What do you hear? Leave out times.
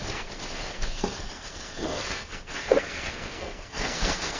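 Irregular rustling and light knocks from handling the packaging and parts during setup.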